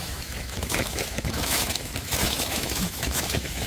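Dry leaf litter rustling and crackling in a few spells, loudest through the middle, as mushrooms are picked from the forest floor.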